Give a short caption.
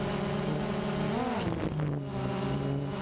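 DJI Phantom quadcopter's motors and propellers buzzing steadily, heard from the camera on board.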